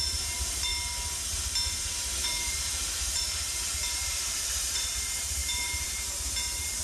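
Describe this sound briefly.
Steam train of the Disneyland Railroad, locomotive Fred Gurley No. 3, running past with a steady hiss and low rumble.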